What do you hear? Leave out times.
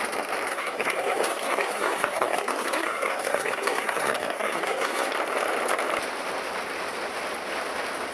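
Heavy downpour from a thunderstorm cell, rain falling hard with a steady, even hiss. The loudness steps up or down suddenly a few times.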